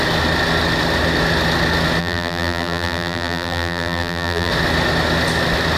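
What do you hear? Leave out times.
A steady mechanical hum with a faint high whine above it, unchanging throughout.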